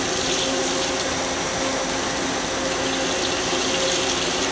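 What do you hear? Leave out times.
Milling machine face-milling a steel plate with an 80 mm face mill at 800 rpm: a loud, steady whine made of many tones.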